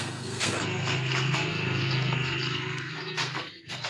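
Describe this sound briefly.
Small birds chirping in short falling notes over a steady low hum.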